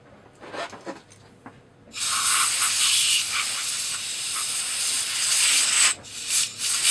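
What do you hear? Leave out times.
Milling machine spindle running steadily with a small end mill cutting aluminum.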